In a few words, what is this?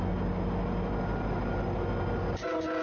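diesel locomotive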